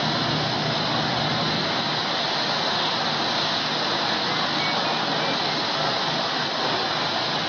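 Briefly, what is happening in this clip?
Steady rushing noise of fire apparatus at work: fire truck engines running their pumps while a stream of water sprays from an aerial ladder onto the burned house.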